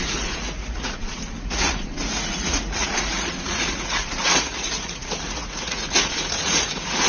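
Clear plastic packaging bag crinkling and rustling as a folded silk dupatta is pulled out of it, in uneven rustles with a few sharper crackles.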